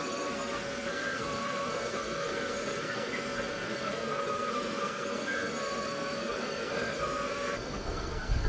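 A vacuum, of the kind used on car carpet, running steadily with a rushing hiss and a faint steady whine. Near the end it gives way to a low rumble.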